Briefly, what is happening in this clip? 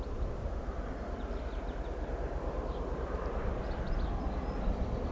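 Diesel freight locomotive approaching at the head of a heavy coal train.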